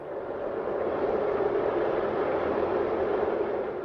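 A rushing, whooshing noise with no clear pitch that swells in over the first second, holds steady and eases near the end.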